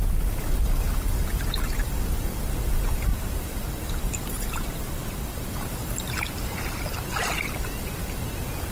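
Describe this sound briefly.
Gentle ocean surf on a beach: a quiet, steady low rumble with faint fizzing and trickling of water.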